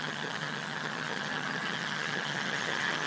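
Hi-rail boom truck travelling along the rails on its road tyres and steel guide wheels, its engine running in a steady, even rumble.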